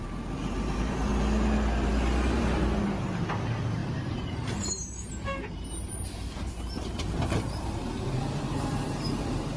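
A Mack LE refuse truck's LNG engine revs as the truck rolls up, then settles. Knocks and clanks come from the Amrep Octo automated arm as it reaches for and grips a recycling cart, and the engine revs up again as the arm lifts the cart.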